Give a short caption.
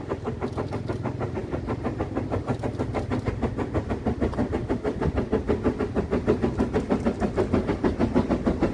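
Saxon VI K narrow-gauge steam locomotive 99 1715-4 chuffing in quick, regular exhaust beats as it approaches hauling its train. The beats grow louder as it nears.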